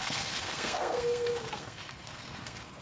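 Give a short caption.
Muddy water splashing and sloshing as a 20-litre plastic water-container fish trap is pushed down and wedged into shallow water among palm fronds.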